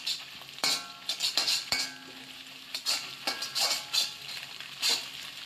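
Eggs sizzling in hot oil in a large kadai while a spatula stirs and scrapes them into separate bits, with irregular scrapes and two short ringing clinks of the spatula on the pan about a half and one and a half seconds in.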